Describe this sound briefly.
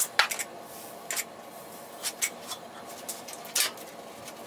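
Hand hammer striking white-hot steel on an anvil during a forge weld.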